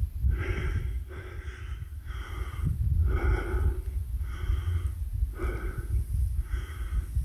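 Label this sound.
breathing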